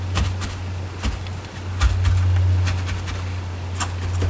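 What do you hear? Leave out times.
Paper towel being dabbed and rubbed over small plastic model kit parts to dry them: faint, scattered soft rustles and light taps, over a steady low hum.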